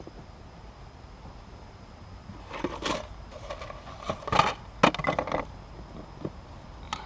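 Hands handling wiring and zip ties: a few short rustling and scraping noises, clustered around the middle, with a couple of single clicks.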